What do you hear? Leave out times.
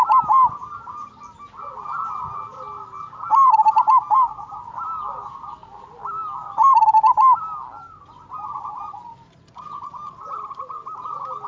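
Zebra dove (perkutut) cooing.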